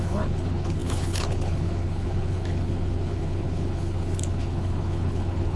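A steady low hum, with a few short clicks and rustles as a plastic folding drone is handled over its foam case, about a second in and again near the middle.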